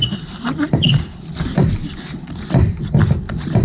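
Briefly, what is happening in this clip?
A 4 mm Allen key turning a bolt out of a plastic neck brace: irregular small clicks, knocks and scrapes of the metal key, bolt and nut against the brace as it is undone.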